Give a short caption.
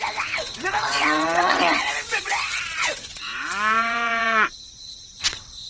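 Loud, drawn-out animal calls, several in a row.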